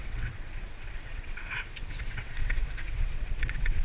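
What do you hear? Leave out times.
Mountain bike descending a wet dirt trail: wind buffets the camera microphone in a rumble that rises and falls, over tyre noise on wet dirt and gravel and the frame's rattles and clicks over the bumps.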